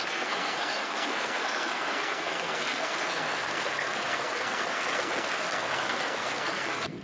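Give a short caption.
Shallow stream running over flat rock ledges: a steady rush of water whose tone shifts abruptly a few times.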